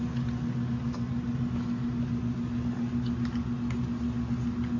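Steady electrical hum of a kitchen machine, with a few faint soft ticks from hand-mixing chicken in a bucket of marinade.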